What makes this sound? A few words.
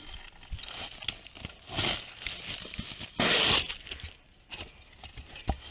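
elephant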